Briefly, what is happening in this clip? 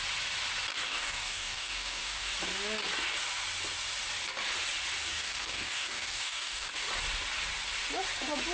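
Chicken rica-rica frying in its chilli spice paste in a wok: a steady sizzle.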